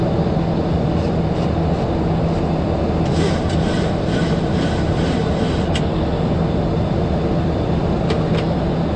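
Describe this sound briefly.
Boeing 737-800 flight deck in the climb after takeoff.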